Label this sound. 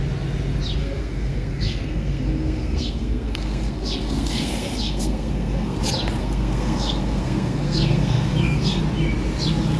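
bird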